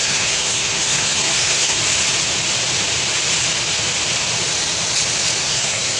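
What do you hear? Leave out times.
Pot of coconut-milk vegetable soup simmering on the stove: a steady hiss.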